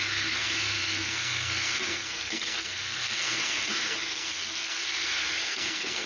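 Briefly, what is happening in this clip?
Mushrooms sizzling in hot oil in a wok as they are stirred and scraped with a metal spatula, with a few sharp clicks of the spatula against the pan.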